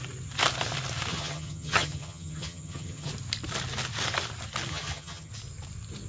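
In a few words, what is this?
leaves rustling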